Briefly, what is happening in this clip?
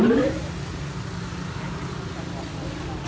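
Outdoor street ambience with a steady low rumble of traffic.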